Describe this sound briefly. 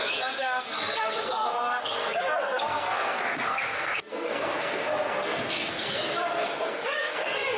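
Live game sound in a basketball gym: a basketball bouncing on a hardwood court, under a constant din of crowd and player voices echoing in the large hall.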